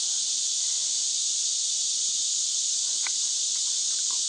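Steady, high-pitched chorus of insects buzzing in the woods, with a few faint clicks.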